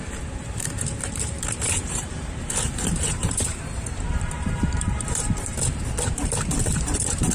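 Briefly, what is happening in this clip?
A swamp eel being cut into pieces on a bonti blade: irregular small clicks, ticks and scrapes as the slippery fish is pressed and drawn against the fixed blade, with a couple of sharper ticks.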